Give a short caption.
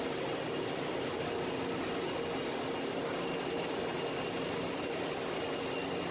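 Makino A88 horizontal machining center's spindle running steadily in its warm-up program at about 1000 rpm.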